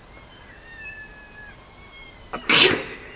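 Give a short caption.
Recorded cats meowing, played back from a video through a speaker: a string of short, high meows, most falling in pitch.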